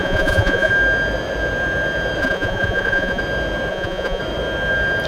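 Creality Ender 2 3D printer running as it homes its axes: a steady high-pitched whine with fainter overtones above it and a soft hum underneath, from its stepper motors and cooling fans.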